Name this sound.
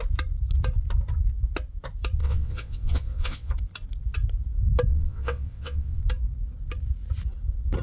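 clicking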